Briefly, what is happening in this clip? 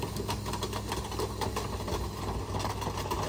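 Rear-loader garbage truck running with its compactor working: a steady engine hum under frequent, irregular clanks and rattles from the hopper.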